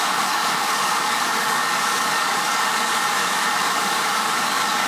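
Leaf blower running flat out, a loud steady rush of air with a whine of several steady tones, its blast aimed at a fidget spinner to spin it up.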